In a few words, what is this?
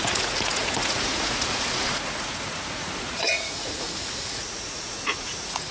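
rain and frying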